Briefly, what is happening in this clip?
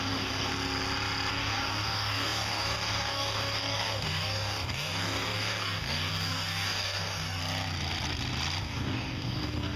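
Off-road trucks' engines revving hard while bogging through a mud pit: a steady low drone.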